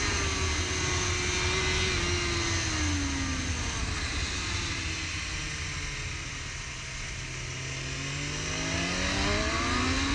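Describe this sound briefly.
BMW S1000RR's inline-four engine heard from on board over heavy wind rush.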